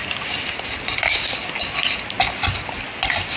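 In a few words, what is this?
slate pencil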